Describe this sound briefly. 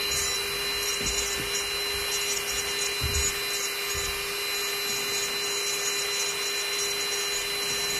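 Electric manicure nail drill running with a steady whine, its thin cone-shaped bit rubbing over the cuticle and side nail folds as the dead skin is cleaned away.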